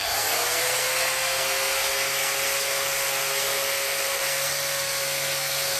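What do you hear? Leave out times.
Electric angle grinder fitted with a polishing pad.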